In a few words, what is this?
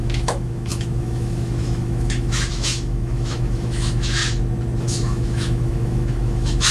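rummaging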